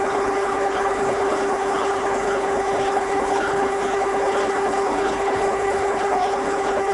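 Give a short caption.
Kasto Twin A4 double-column automatic bandsaw cutting, its blade fed slowly into the material on a clean-up cut. A steady machine hum with a constant tone that holds even throughout.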